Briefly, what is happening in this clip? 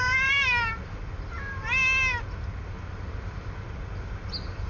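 Cats meowing for food: about five meows, the first long and drawn out, the rest shorter.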